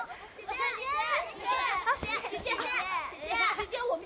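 Young children talking in high-pitched voices, calling out one after another with swooping pitch.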